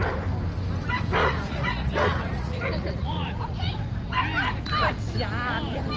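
A dog barking several times in short, sharp barks, mostly in the first half, over the talk of people nearby.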